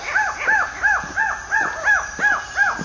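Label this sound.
bird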